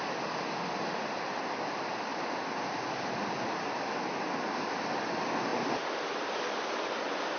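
Steady rushing of water falling from a dam spillway, an even noise with no break.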